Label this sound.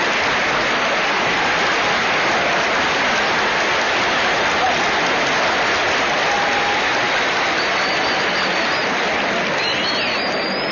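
applause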